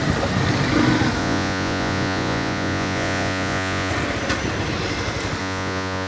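Yamaha Factor 150 single-cylinder motorcycle engine running steadily while riding through traffic, with wind and road noise over it.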